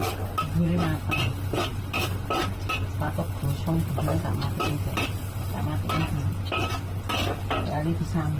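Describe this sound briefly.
Metal spatula scraping and clanking against a carbon-steel wok during stir-frying.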